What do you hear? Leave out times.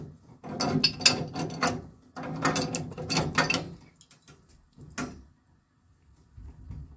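Pipe wrench working the brass union nut of a water heater's mixing valve tight: metal grating and creaking in several strained pulls, a lull.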